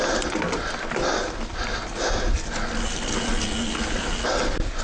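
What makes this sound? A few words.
breathing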